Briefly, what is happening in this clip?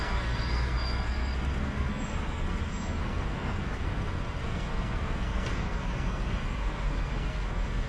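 City street traffic.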